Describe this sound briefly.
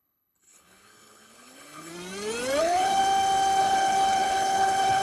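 Cobra 2204 2300 kV brushless motor spinning a 5x4.5 bullnose propeller on a thrust stand. It is throttled up to full power for a thrust test.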